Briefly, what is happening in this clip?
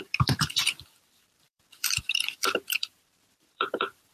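Computer keyboard and mouse clicks in short, irregular clusters of sharp taps, with dead silence between the clusters.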